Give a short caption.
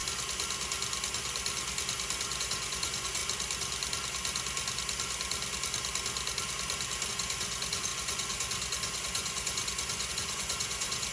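Electric mixer running steadily with its whisk whipping meringue toward stiff peaks.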